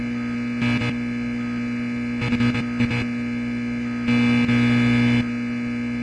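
A steady electrical buzzing hum with a strong low tone and many overtones. It swells louder briefly about half a second in, again around two and a half seconds in, and for about a second from five seconds.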